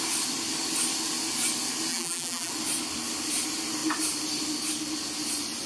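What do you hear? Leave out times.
Horizontal band sawmill running and sawing a long neem log: a steady, hissing machine noise from the blade and motor.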